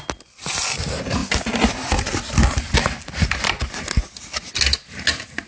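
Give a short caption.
A smartphone being handled and repositioned by hand: rubbing and rustling right on its microphone.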